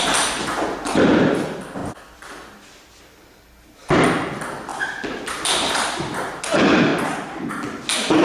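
Table tennis ball knocking against bats and the table in rallies, echoing in a large hall, with a lull of about two seconds between points.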